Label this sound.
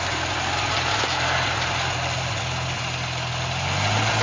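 tractor engine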